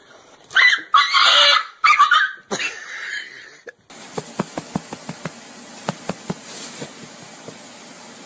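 Harsh yelping from a dog scuffling with a cat, in a few loud bursts in quick succession starting about half a second in. After that, a steady faint hiss with scattered light ticks.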